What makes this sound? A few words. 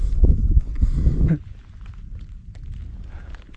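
footsteps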